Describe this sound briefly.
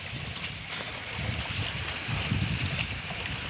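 Wind buffeting the microphone over shallow sea water washing among mangrove roots.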